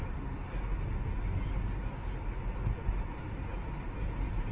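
Steady low rumble of a moving car heard from inside its cabin: road and engine noise picked up by the dashcam.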